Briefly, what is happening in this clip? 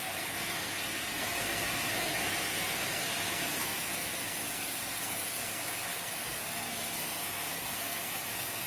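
Large sawmill band saw cutting lengthwise through a log, a steady rushing sawing noise over the machine's running hum.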